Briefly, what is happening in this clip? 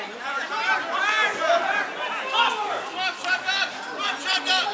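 Several men's voices shouting and calling out over one another during open play in a Gaelic football match, players and sideline spectators, with none of the words clear.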